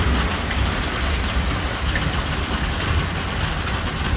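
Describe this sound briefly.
Steady rain falling.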